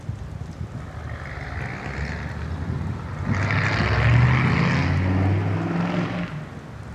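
Ford 7.3 V8 truck engine through a straight-piped side-stack exhaust, pulling hard and getting louder, loudest about four to five seconds in, then easing off near the end.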